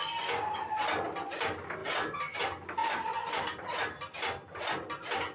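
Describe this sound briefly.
Hand-operated chaff cutter chopping rice straw.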